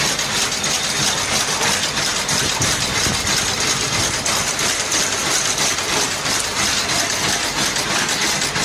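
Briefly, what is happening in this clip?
Carton batch-coding machine, a friction-feed contact coder, running and feeding cartons off a stack: a steady, rapid mechanical clatter with a hum.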